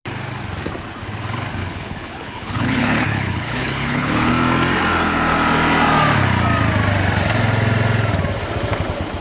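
Quad bike (ATV) engine running as it is ridden over sand, its pitch rising about two and a half seconds in and easing back down a few seconds later.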